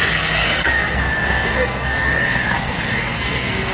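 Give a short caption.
Homemade brushless electric motor, built from a CD-ROM drive motor, spinning a 6x3 propeller on a small model plane in flight.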